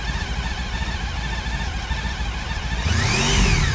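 A 2007 Honda ST1300 police motorcycle's V4 engine idles steadily, then is revved once near the end, its pitch rising and falling back. This is the stock engine note, with nothing modified.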